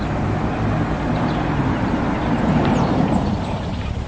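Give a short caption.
An SUV's engine running low as it drives off.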